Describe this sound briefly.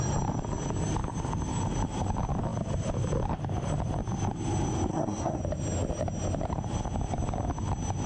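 Unlimited hydroplane's turbine engine running at speed, heard onboard.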